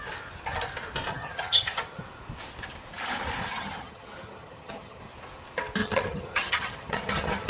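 Maple sap being collected by hand: a metal sap bucket clanks and is poured into a plastic pail about three to four seconds in, among footsteps and handling in dry leaves. Scattered knocks and a few short squeaks come from the buckets being handled.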